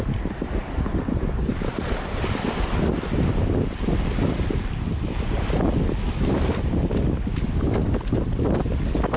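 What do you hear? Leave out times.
Strong wind buffeting the camera microphone in low, gusting rumbles, over small waves washing along the shoreline, with a few louder hissing surges of water.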